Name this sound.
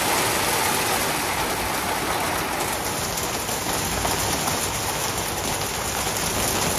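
rain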